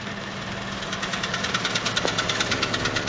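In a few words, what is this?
car engine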